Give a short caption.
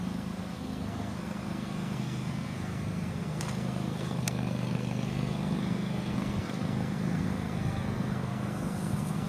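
A steady low drone with a few even tones, like an engine running.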